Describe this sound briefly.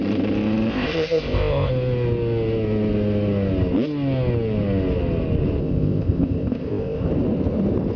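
KTM 200 EXC single-cylinder two-stroke engine on a supermoto, heard from onboard, pulling through the gears: its note climbs again and again and drops at each shift.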